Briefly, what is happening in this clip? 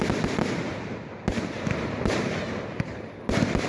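Aerial firework shells bursting one after another: sharp bangs with crackling between them.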